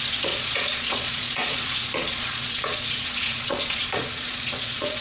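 Pork belly sizzling in its own fat over high heat as it is stir-fried, with the stirring utensil scraping and knocking against the pan about twice a second.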